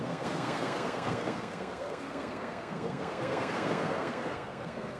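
Lake water washing against a stone shore, a steady rushing that swells and eases every second or two, with wind on the microphone.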